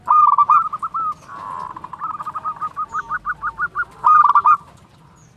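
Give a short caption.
Local zebra dove (perkutut) cooing: repeated phrases of fast, rolling staccato notes that end in a longer coo.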